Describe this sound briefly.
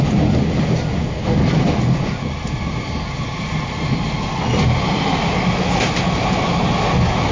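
Inside a Kawasaki–CRRC Sifang C151B MRT carriage as the train pulls away.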